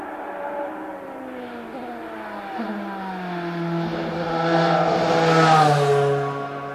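Audi A4 DTM R14 Plus racing car's naturally aspirated 4.0-litre V8 driving past close by. The engine note falls in pitch as it approaches and goes by, is loudest a little over halfway through, then drops away.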